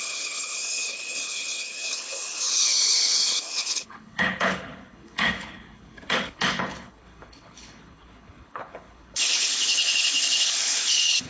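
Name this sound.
angle grinder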